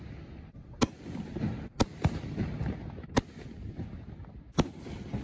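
Aerial fireworks bursting: six sharp bangs at uneven intervals, with a low rumble between them.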